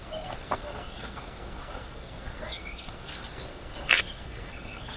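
A feeding flock of wild birds, mostly red-cowled cardinals, chirping with many short calls and rising whistled notes, with one sharper, louder sound about three-quarters of the way through.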